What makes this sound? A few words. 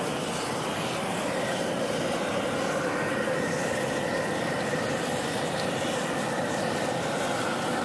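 propane burner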